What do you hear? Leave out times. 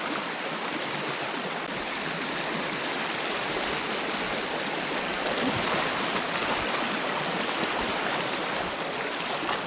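Small rocky creek running over stones and through shallow riffles.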